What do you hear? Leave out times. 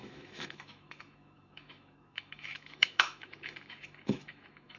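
Hard plastic clicking, tapping and rattling as a small plastic tripod selfie stick is handled, its legs folded and its phone clamp turned.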